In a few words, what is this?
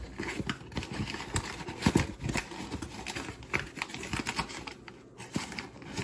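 kitchen utensils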